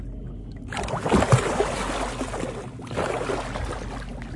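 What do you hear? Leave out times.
A large blue catfish thrashing at the surface alongside the boat while held by hand.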